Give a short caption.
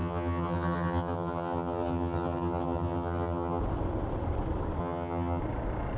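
Motorcycle engine running steadily while riding, mixed with loud, constant wind and road noise on the microphone.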